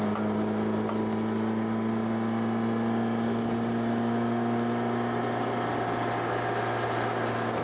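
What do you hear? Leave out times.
Car engine pulling up a steep road in a low gear, heard from inside the cabin.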